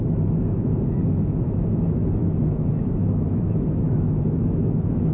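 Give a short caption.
Steady, low cabin noise of an Airbus A350-900 in flight, heard inside the cabin beside the wing: airflow over the fuselage mixed with the drone of its Rolls-Royce Trent XWB engines.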